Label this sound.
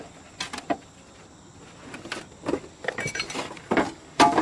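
window regulator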